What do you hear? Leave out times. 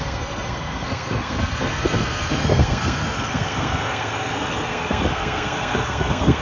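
Diesel engine of a tiller ladder fire truck running as the truck pulls out and drives past, with a faint whine that rises slowly in pitch.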